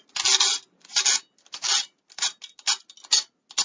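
A cordless impact wrench run in about eight short bursts, spaced roughly half a second apart, as it runs down and snugs the windage tray bolts on an engine block.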